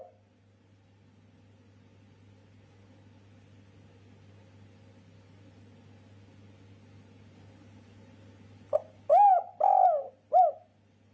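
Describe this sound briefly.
Spotted dove (tekukur) cooing in the one-kuk ('kuk satu') style.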